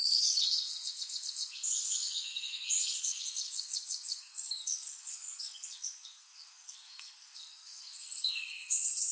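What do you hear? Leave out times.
Songbirds singing.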